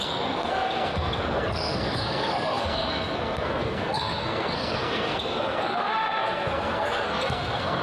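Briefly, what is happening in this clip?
Basketball being dribbled on a hardwood gym court, its bounces under the steady chatter of spectators.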